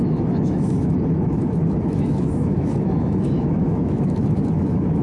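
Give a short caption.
Steady airliner cabin noise in flight, the even roar of air and engines, with people talking over it and scattered small clicks and clinks of cups and trays during the meal service.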